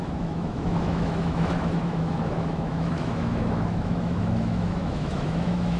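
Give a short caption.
Jet ski engine running with a steady hum.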